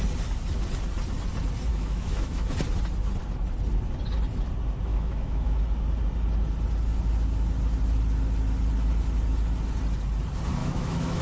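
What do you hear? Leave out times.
Semi truck engine and road noise heard from inside the cab while driving, a steady low rumble.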